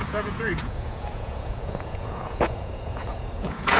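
Outdoor background noise with brief low voices in the first second. A single sharp knock comes a little past halfway, and a louder sharp hit just before the end.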